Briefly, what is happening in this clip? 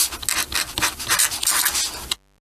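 Fountain pen nib scratching across paper in a run of quick, faint writing strokes.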